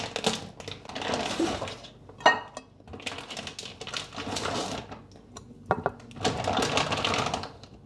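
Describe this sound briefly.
Plastic vacuum pack crinkling and rustling in short bursts as it is cut open and emptied.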